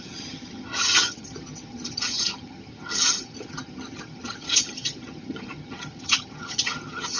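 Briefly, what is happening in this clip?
A person slurping and chewing fried instant noodles close to the microphone, in irregular short bursts with quieter stretches between.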